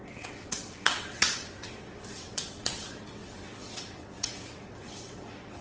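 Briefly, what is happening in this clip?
A series of sharp, irregular snapping clicks, about nine in all.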